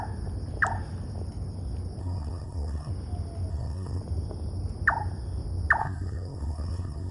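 Large-tailed nightjar calling: two short, sharp "tew" notes that each drop in pitch, then about four seconds later two more. A steady high insect drone and a low background rumble run underneath.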